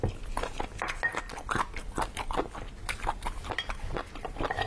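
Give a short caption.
Close-miked eating sounds of a person chewing and biting braised beef bone marrow and the meat on the bones: a steady stream of wet mouth clicks, with several louder bursts of biting and sucking spread through.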